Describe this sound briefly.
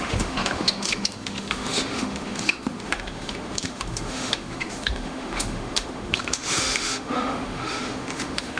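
Close-miked eating sounds: chewing and slurping of noodles and prawns in spicy broth, with frequent small clicks of chopsticks.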